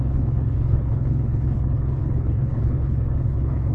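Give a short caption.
Car driving on the road: steady engine and tyre noise.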